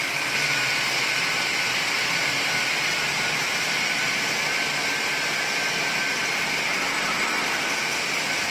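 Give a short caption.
Single-phase planetary diamond floor grinder running steadily on concrete, grinding off an old painted surface, with its dust extractor running alongside. A steady high whine runs through the dense grinding noise.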